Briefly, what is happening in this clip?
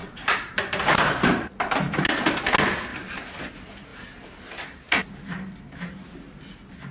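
Skis clacking and knocking against each other as they are handled in a wall rack.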